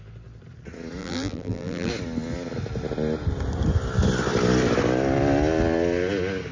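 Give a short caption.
Dirt bike engine revving on a motocross track, its pitch rising and falling with the throttle and gear changes.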